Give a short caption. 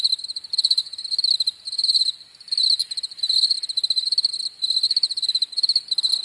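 Crickets chirping steadily in a fast, even rhythm: a nature ambience track.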